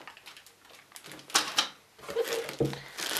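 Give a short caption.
Clear plastic packaging bags crinkling and rustling as parts are handled in a cardboard box, with a few sharp clicks among the rustle.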